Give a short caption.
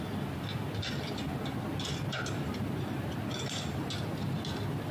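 Thin cut strips of a used tin can being bent and folded by hand, giving scattered, irregular metallic clicks and crinkles over a steady low hum.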